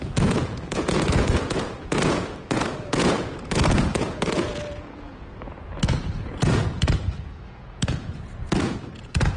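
Fireworks display: aerial shells launching and bursting in a rapid series of sharp bangs, a fraction of a second to a second apart, with a short lull a little past halfway.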